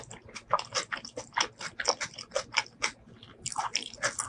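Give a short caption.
Close-miked chewing of a mouthful of food with closed lips.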